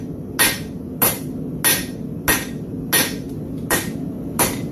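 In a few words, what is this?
blacksmith hammer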